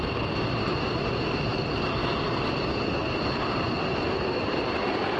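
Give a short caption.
Jet noise from F-22 Raptor fighters' Pratt & Whitney F119 turbofan engines.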